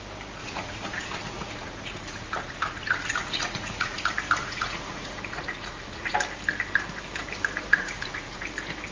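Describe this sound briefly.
A Bengal cat lapping water from a stainless steel sink.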